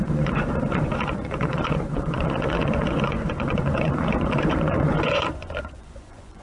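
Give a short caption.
O gauge three-rail tinplate model train running, heard from on board: a steady rattle of wheels and motor gears on the track with sharp clicks here and there.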